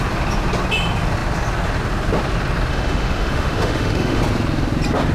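Street traffic: a steady low rumble of motor vehicles, with a few faint clicks and knocks.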